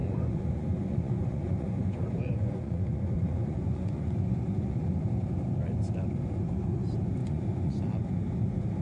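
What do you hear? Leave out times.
Steady low rumble of a Jeep's engine and tyre noise, heard from inside the cabin while it drives along the road.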